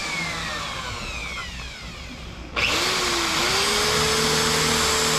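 Electric drill slowing down with a falling whine after a short burst. It is started again just under three seconds in, speeds up and runs at a steady pitch.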